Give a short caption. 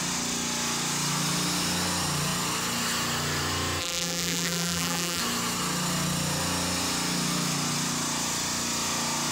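Clark Easy 8 electric drum sander, its 8-inch sanding drum running loud and steady on worn plywood.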